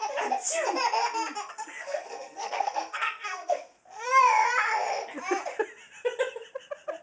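Baby laughing hysterically in repeated belly laughs, with a loud high squeal about halfway through; near the end the laughter breaks into quick short breathy pulses.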